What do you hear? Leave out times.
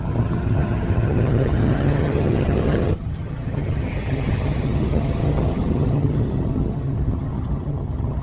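Jeep Wrangler JK driving on a gravel dirt road.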